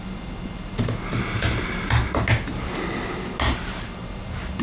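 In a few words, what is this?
computer keyboard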